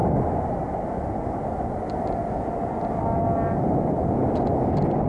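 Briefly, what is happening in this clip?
Wind buffeting the microphone of a camera carried on a moving bicycle, mixed with tyre and road rumble.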